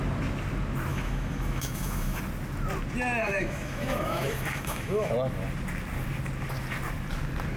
Tours, France - Bowling in a park
On a small park, a very noisy group plays bowling. To say the least, they are very happy, it's a communicative way of life ! It looks like this group of friends play every sunday like that.